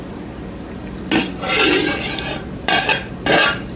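A metal spoon scraping soft ice cream out of an ice cream maker's metal canister: a knock about a second in, a scrape, then two sharp clinks about three seconds in and another short scrape near the end.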